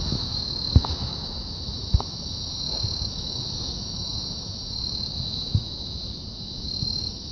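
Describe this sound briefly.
Steady high-pitched insect chorus, pulsing evenly, with scattered soft knocks and thumps.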